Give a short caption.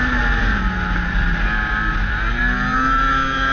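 Snowmobile engine running under varying throttle, its pitch rising and falling over and over as the rider eases on and off.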